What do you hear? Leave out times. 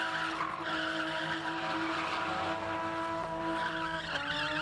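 BMW E30 engine held at high revs while it spins its rear tyres, with tyre screech over it. The revs dip and climb back several times.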